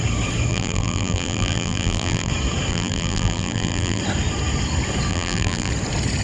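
Insects chirring steadily in the reeds, a continuous high-pitched whine, over an even low rumble.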